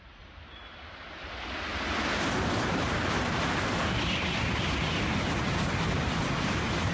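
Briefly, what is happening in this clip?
Two Shinkansen bullet trains passing straight through a station at close to 300 km/h, one after the other.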